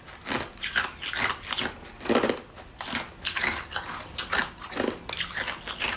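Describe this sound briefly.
Hard clear ice chunks being bitten and chewed, many sharp, irregular crunching cracks in quick succession throughout.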